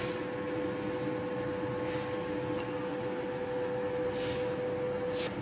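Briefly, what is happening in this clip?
Steady machine hum with a constant mid-pitched tone, from bakery machinery running, with a few faint taps over it.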